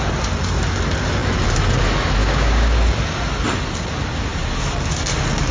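Stick-welding arc from an INGCO IGBT 315 A inverter welder, crackling and sizzling steadily as the electrode burns against a steel bar. A low rumble runs underneath and swells briefly around two to three seconds in.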